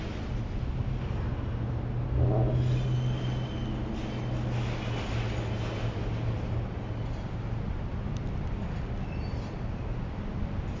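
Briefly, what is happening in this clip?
John Deere excavator's diesel engine running under load.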